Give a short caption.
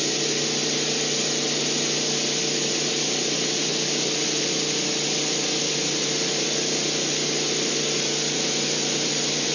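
Steady hiss with a low, even hum underneath: recording noise with no programme sound.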